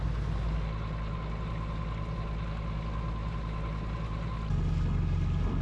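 A sailing yacht's inboard engine running steadily at low speed. About four and a half seconds in, it becomes louder with a deeper, fuller hum.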